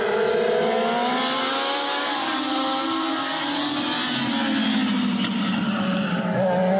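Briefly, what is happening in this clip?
A pack of Legends race cars running in close formation around a short oval, their small motorcycle-derived four-cylinder engines overlapping. The engine pitch falls and rises again and again as the cars lift through the turns and accelerate down the straights.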